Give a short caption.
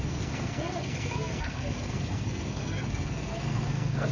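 Steady low rumble of street traffic and vehicle engines, with indistinct voices talking underneath.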